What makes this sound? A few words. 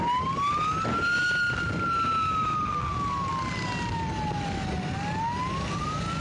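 siren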